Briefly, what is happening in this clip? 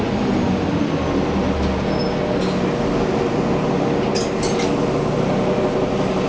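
Nova Bus LFS city bus heard from inside the cabin.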